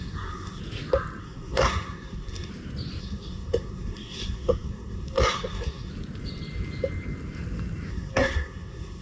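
An axe chopping wood: three heavy strikes about three seconds apart, with lighter knocks in between.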